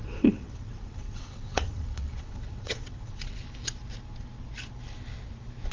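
Loose Magic: The Gathering cards being handled and flipped through by hand: about eight short, sharp clicks and snaps of card edges, spaced unevenly, the loudest one near the end.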